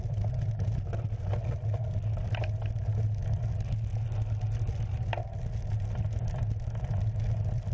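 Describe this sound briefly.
Cyclocross bike riding over rough grass and gravel, heard through a handlebar-mounted camera: a loud, steady low rumble of tyre and frame vibration with scattered knocks and rattles from the bumps.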